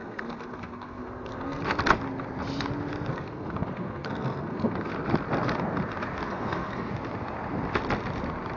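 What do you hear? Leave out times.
Superpedestrian electric scooter in motion: steady wind and tyre rumble, with frequent sharp knocks and rattles as it rolls over bumps in the pavement. A faint whine rises and falls a few times.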